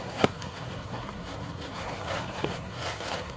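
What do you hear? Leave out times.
Three light clicks and taps of plastic toy figures being handled on a tabletop train set, over a steady low hum.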